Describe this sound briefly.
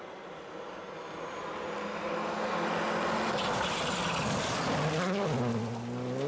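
Rally cars passing one after another at full throttle, about four in turn. Each engine climbs in pitch and drops sharply as the driver shifts or lifts, and each pass breaks off abruptly.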